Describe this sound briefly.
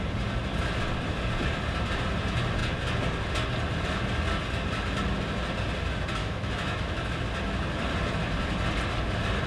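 Steady heavy rain falling on a tin roof, a dense even patter with a constant low rumble underneath.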